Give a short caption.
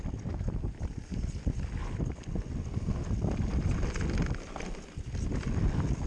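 Enduro mountain bike descending a dirt forest trail at speed: wind buffets the microphone over the rumble of tyres on dirt, with frequent sharp rattles and knocks from the bike over bumps.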